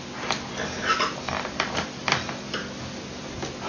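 Scattered small clicks and ticks of a screwdriver and screws on the plastic bottom case of an IBM ThinkPad laptop as screws are driven back in, about ten irregular ticks.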